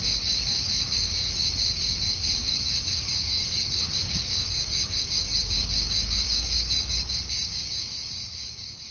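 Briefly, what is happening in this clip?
A dense chorus of chirring insects, high-pitched and rapidly pulsing, with a low rumble underneath.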